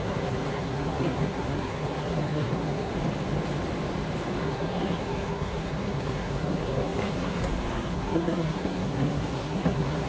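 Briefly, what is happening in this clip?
Steady machinery noise of a snack factory's conveyor and processing lines running, with a low hum.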